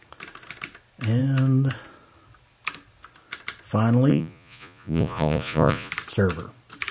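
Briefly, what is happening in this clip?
Typing on a computer keyboard: quick, uneven runs of keystrokes with short pauses between them.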